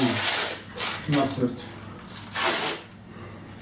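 Velcro straps of wrist weight cuffs being pulled open: two long tearing rasps, the first in the opening second and the second about two and a half seconds in, with a few words spoken between them.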